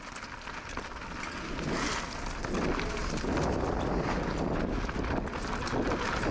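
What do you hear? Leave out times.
Electric mountain bike riding a rough dirt trail.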